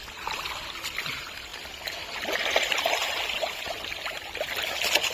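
Shallow muddy water sloshing and trickling as hands grope through pond mud, with many small wet splashes and slaps, busier from about halfway through.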